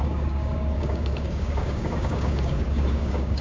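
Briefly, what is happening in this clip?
On-board sound of a NABI Metro 45C CNG transit bus under way: a steady low drone from its Cummins Westport L9N engine and drivetrain, mixed with road noise.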